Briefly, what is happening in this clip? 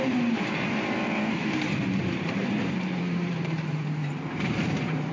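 Honda S2000's four-cylinder engine heard from inside the cabin, running at high revs.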